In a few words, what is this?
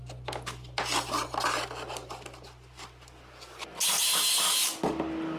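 hammer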